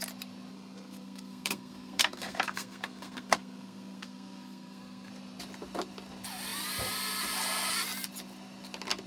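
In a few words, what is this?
drill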